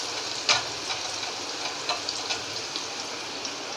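Cornflour-coated potato fries deep-frying in hot oil in a steel kadhai: a steady sizzle with scattered crackling pops, and one sharp click less than a second in.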